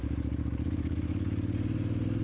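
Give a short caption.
KTM 990 Adventure S's V-twin engine running as the bike is ridden, its pitch rising and falling with the throttle, with a few short knocks and clatter.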